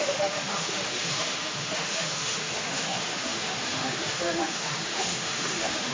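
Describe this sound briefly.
Indistinct background chatter of voices over a steady outdoor hiss.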